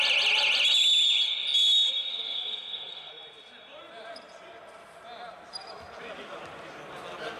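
Referee's pea whistle sounding a loud warbling blast that turns into a steadier high tone and fades out over the next few seconds. Afterwards only quieter voices echo in the sports hall.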